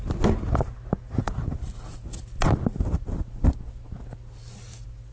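A string of irregular sharp knocks and clicks with light rustling, dying away after about four seconds to a low hum.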